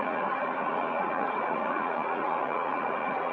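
Steady background hiss with a faint hum, unchanging throughout.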